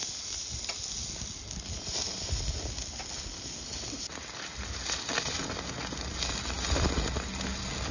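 Thick slab of Hanwoo beef sizzling steadily on a wire grate over a portable gas grill's open flame.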